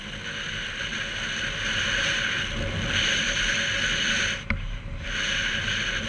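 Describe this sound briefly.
Motor scooter being ridden in traffic, heard from the rider's helmet camera.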